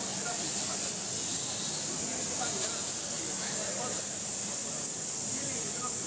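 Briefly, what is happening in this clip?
Steady running noise of a multi-layer mesh-belt dryer, with a constant high hiss, over indistinct voices.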